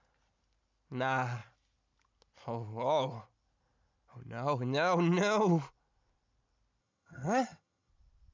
Speech > Solo speech
Surfer dude - kit - Generic lines kit
Subject : A bunch of generic voice lines and words/sentences. By OMAT in his van, with a surfer like tone. More in pack! Date YMD : 2025 August 06 Location : At “Vue de tout Albi” in a van, Albi 81000 Tarn Occitanie France. Shure SM57 with a A2WS windshield. Weather : Sunny and hot, a little windy. Processing : Trimmed, some gain adjustment, tried not to mess too much with it recording to recording. Done in Audacity. Some fade in/out if a one-shot. Notes : Some cringe sentence was said. We're aware it's poor and in retrospect I should have cut out the very end "laugh" sequence with the inappropriate "compliments" / comments. Please know, we were on a fun recording session and mood, and is not a thing we would say to someone or about someone IRL. While editing I did ask are sure you want to leave it in? "Yes" So I obliged. We shouldn't have built a character that objectifies women like this.
2025, 20s, A2WS, Adult, Dude, English-language, France, FR-AV2, generic, generic-lines, In-vehicle, kit, lines, Male, mid-20s, no, over-all, pack, phrases, RAW, sentences, Single-mic-mono, SM57, Surfer, surfer-dude, Tascam, VA, Voice-acting, yes